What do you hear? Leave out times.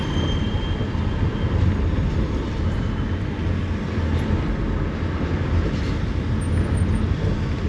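Car cabin noise while driving slowly through town traffic: a steady low rumble of engine and tyres on the road.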